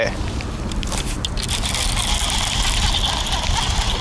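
Low steady rumble of handling noise on a body-worn action camera's microphone while a baitcasting rod and reel are handled, with a few faint clicks about one and a half seconds in.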